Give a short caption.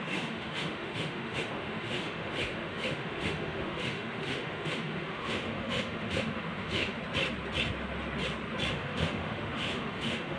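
Fresh coconut being grated by hand on a hand grater.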